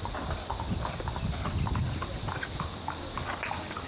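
Hoofbeats of a horse cantering on grass turf, over a steady high-pitched drone of insects.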